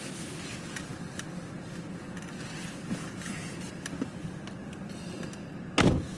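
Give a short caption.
Inside a car cabin: a steady low hum under the handling noises of someone getting settled in the driver's seat.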